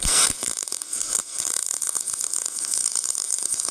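MIG welding arc striking on 16-gauge square tubing: a few separate sputtering pops about a quarter second in, then from about a second and a half a steady, fast crackle with hiss as the bead is run.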